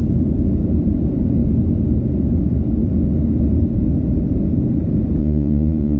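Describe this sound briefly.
Steady low rumble of a jet airliner in flight, heard from inside the cabin: engine and airflow noise with no change in level.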